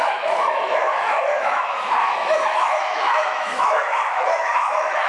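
Many dogs barking and yipping at once, their barks overlapping into a steady, unbroken din.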